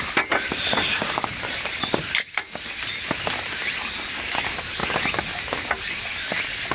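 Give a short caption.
Steady rain pattering, with scattered drop ticks.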